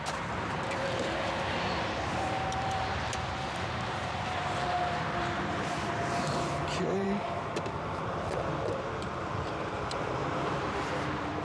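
Steady roar of road traffic, with scattered clicks and knocks as the Tesla Supercharger connector and a length of plastic tubing are handled.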